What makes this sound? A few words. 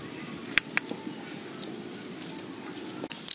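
chirping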